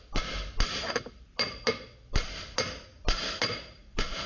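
About ten hammer blows, roughly two a second, on a steel socket used as a driver. They are pressing a cold ball-socket bearing into the heated eye of a cylinder rod resting on an anvil, and each blow rings metallically.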